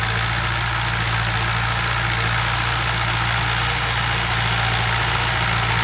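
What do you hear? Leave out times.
Fiat 640 tractor's four-cylinder diesel engine running steadily as it pulls a disc harrow, growing gradually louder as the tractor draws nearer.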